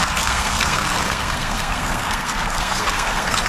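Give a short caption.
River water flowing steadily: a continuous rush and babble of running water with fine splashes throughout.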